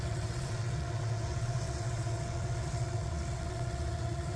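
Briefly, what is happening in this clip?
A freight train rolling past with Montana Rail Link mid-train helper locomotives, EMD SD70ACe diesels, working under load. Their engines give a loud, steady, deep drone with a hum above it, mixed with the rolling of the hopper cars on the rails.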